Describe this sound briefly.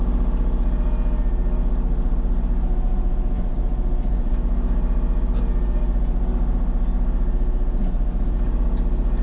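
Kubota KX033-4 mini excavator's diesel engine running steadily while the boom and bucket work through brush, its pitch shifting a little now and then.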